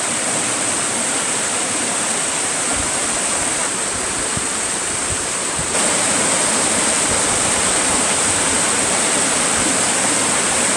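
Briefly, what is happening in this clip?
Water of a small stream running over rocks in a shallow cascade, a steady rush.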